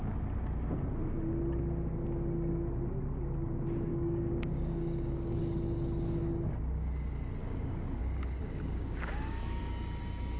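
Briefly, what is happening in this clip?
Fishing boat's engine running steadily.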